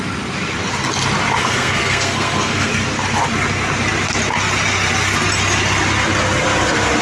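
A steady low engine hum, slowly getting louder, with a few faint clicks and taps of chainsaw parts being handled.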